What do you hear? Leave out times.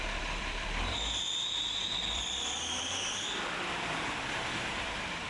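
Diesel coach engine being restarted after a fuel filter change let air into the fuel line.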